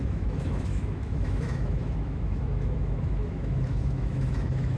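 Bus diesel engine and road noise heard from inside the front of the bus as it pulls away, a low rumble under load that settles to a steady engine hum about three and a half seconds in.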